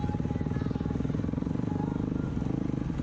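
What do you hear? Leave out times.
A motor vehicle engine running at a steady drone.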